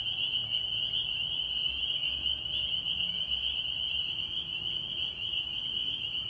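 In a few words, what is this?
animal chorus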